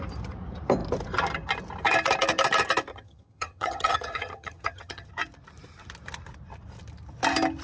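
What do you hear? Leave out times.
Small metal parts clinking and clattering as cell-tower antenna connectors and hardware are handled and taken apart, with some pieces ringing briefly.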